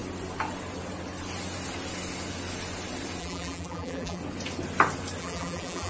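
Puris deep-frying in hot oil in a pan, a steady sizzle. A small tap comes about half a second in and a sharper knock about five seconds in, as the spatula and puris are handled.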